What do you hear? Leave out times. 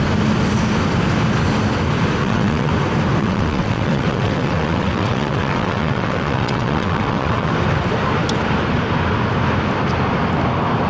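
Covered hopper cars of a freight grain train rolling past, a continuous rumble and clatter of steel wheels on the rails.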